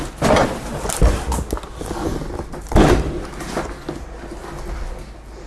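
Handling noise as goods and boxes are moved and set down: a few knocks, with a heavy thump about two and a half seconds in as the loudest sound.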